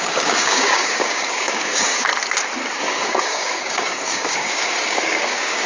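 Seawater washing and sloshing against the rocks of a breakwater, a steady hiss, with a few short light clicks around the middle.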